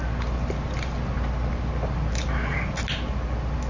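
A man chewing a mouthful of soft banana quietly, with a short sharp click about three seconds in.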